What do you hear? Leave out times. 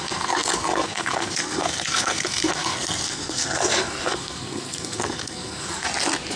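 Close-up chewing and lip-smacking of raw river prawn: irregular wet smacks and sharp crunchy clicks, some louder than others, repeating throughout.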